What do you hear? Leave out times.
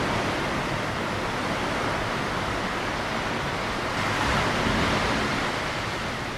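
Sea surf washing onto a rocky shore.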